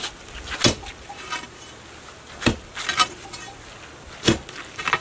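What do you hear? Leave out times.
Steel digging bar driven down into frozen ground.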